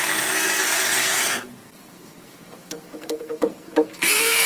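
Bosch cordless drill/driver backing out screws that hold a circuit card. One steady run of about a second and a half is followed by a few light clicks as the bit is set on the next screw, and a second run starts near the end.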